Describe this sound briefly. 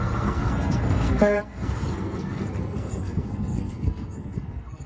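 Semi-truck air horns honking as 18-wheelers drive by, over the noise of the passing trucks.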